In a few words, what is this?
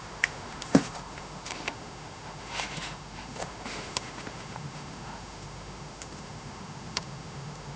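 footsteps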